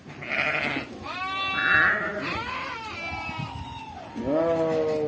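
Goats bleating several times, the calls overlapping, with one deeper bleat about four seconds in.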